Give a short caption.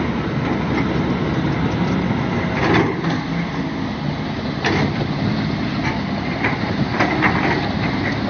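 Heavy earthmoving machinery at work: diesel engines of crawler bulldozers, excavators and dump trucks running steadily together, with scattered metal clanks and knocks throughout.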